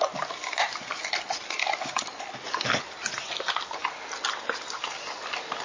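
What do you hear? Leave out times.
American Staffordshire terrier eating kibble and rib bones from a steel bowl.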